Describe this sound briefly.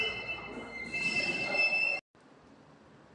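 Punches and kicks landing on a handheld kick shield in an echoing gym.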